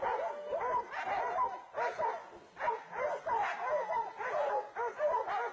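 A pack of hunting dogs barking without let-up, several dogs at once, their barks overlapping several times a second: the dogs holding a wild boar at bay.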